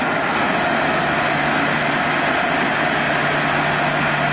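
Boeing 747SP's four Pratt & Whitney JT9D turbofan engines running at taxi power as the jet taxis. The sound is a steady jet whine over a low hum.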